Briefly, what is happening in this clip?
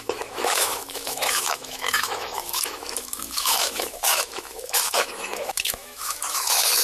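Close-miked biting and chewing of crumb-coated fried onion rings.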